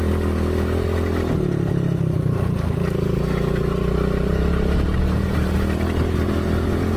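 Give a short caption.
Small dirt bike engine running under way, its pitch climbing and dropping as the throttle is opened and eased.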